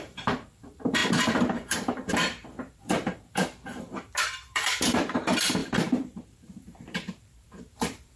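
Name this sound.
rifle in case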